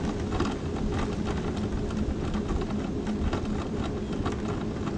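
Electric mobility scooter driving along a cracked asphalt street: a steady low motor hum under tyre rumble, with frequent small rattles.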